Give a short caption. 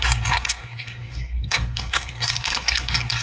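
Phillips screwdriver backing out the small metal screws that hold the battery in a laptop.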